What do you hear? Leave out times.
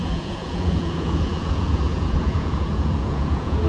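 Low rumble of road traffic.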